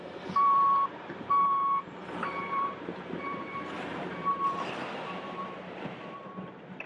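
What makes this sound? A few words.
backup alarm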